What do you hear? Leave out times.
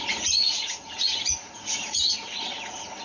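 Small parrots chirping over and over in short, high calls.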